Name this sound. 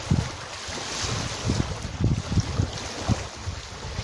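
wind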